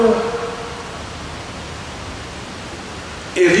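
A man preaching: a held word trails off in the first second, then a pause of about two and a half seconds filled only by steady hiss, and he speaks again near the end.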